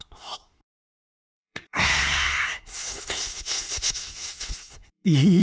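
A man slurping a drink from a steel tumbler, then smacking and licking his lips in a run of small clicks. Near the end comes a long, wavering voiced sigh.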